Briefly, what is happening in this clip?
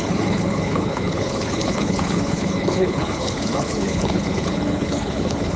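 A boat motor running steadily in neutral with a low hum, while water pours and trickles.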